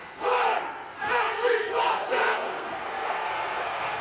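A step team shouting in unison, four loud calls punctuated by hard stomps in the first two and a half seconds, then a steady crowd din.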